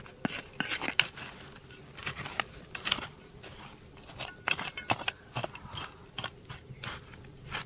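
Irregular sharp clinks and scrapes of hard objects being handled, a few a second.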